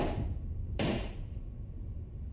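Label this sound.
sword strikes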